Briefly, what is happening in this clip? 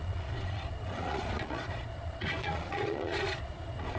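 Metal ladle stirring thick, bubbling jaggery syrup and rice in a metal pot, with irregular scrapes and clinks against the pot. It is stirred steadily so the thickening mixture doesn't stick to the bottom.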